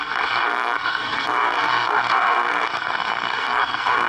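Loud steady static and hiss from a 1960s General Electric World Monitor multiband transistor radio as its tuning knob is turned across the shortwave band between stations.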